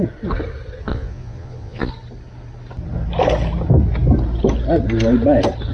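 Indistinct, unworded voices in a boat, with a few sharp knocks. A steady low hum runs through the middle stretch.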